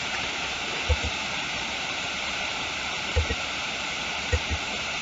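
Steady faint hiss of the recording's background noise, with four faint, soft taps from a computer mouse being clicked.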